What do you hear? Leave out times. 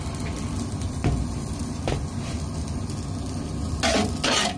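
Finely chopped lamb kokoreç sizzling on a flat griddle, with several sharp knocks and scrapes over the steady frying.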